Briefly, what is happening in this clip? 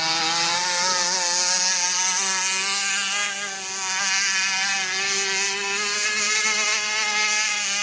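Radio-controlled speedboat running flat out across open water, its motor whine rising and falling in pitch as it throttles and turns.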